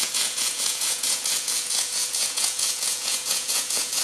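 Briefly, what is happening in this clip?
Pulsed stick-welding arc from an HTP Inverarc 200 TLP inverter running a 1/8-inch 7018 rod at 160 amps.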